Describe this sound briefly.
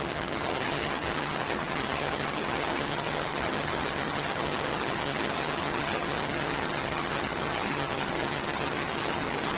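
Heavy downpour of rain falling on leafy trees and shrubs, a steady, even hiss that holds unchanged throughout.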